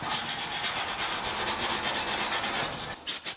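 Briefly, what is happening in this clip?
Small hand wire brush scrubbing rust off a steel garage wall panel, a dense scratchy scraping.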